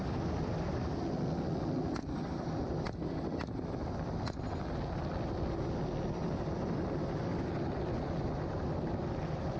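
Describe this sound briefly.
Helicopter engine and rotor noise heard from on board in low flight, a steady loud drone.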